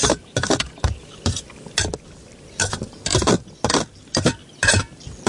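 Metal spoon scraping and clinking against a glass bowl and a metal serving tray: a string of short, sharp scrapes and knocks, a few a second, unevenly spaced.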